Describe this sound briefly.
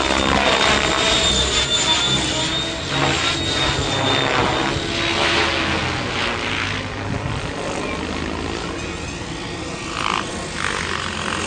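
Electric Mikado Logo 600 RC helicopter flying 3D on a 12S pack: a steady high-pitched motor and drivetrain whine over the chopping whoosh of the rotor blades, which sweeps up and down again and again as the helicopter passes and turns.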